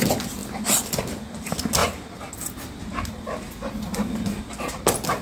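Chow chow dog sniffing and panting right at the microphone: a run of short, irregular huffs of breath.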